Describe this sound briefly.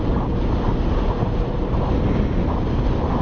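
Wind buffeting the microphone over the steady drone of a Suzuki Burgman 125 scooter's single-cylinder engine, cruising at highway speed. The rush is loud and even throughout.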